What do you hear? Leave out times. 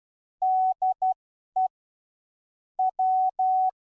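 Morse code sent as a single steady mid-pitched beep tone, keyed on and off in short and long elements grouped with longer pauses between characters.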